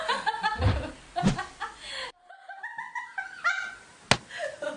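Two women laughing and giggling, with a couple of low thumps in the first second and a half and a single sharp click about four seconds in. The sound cuts off abruptly a little past two seconds in, then the laughter picks up again.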